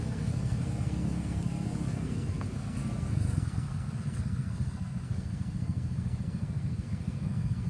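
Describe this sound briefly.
A steady low outdoor rumble.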